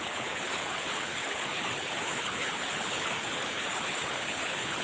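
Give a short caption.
Steady, loud hiss of cold oxygen vapour venting and rushing through the valves and hose of a liquid oxygen tank trailer during unloading.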